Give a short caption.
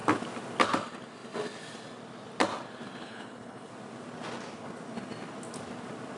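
Courtroom room tone, a steady low hum, broken by about four short knocks and clicks of handling noise.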